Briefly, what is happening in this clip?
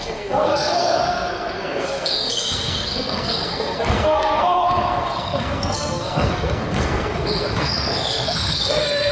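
Pickup basketball game in a gymnasium: the ball bouncing on the hardwood floor with many short knocks, and players calling out to each other, all echoing in the large hall.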